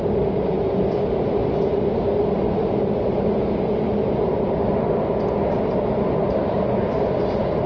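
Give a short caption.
C751C metro train running underground, heard from inside the car.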